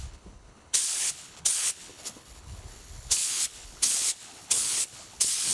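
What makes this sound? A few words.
compressed air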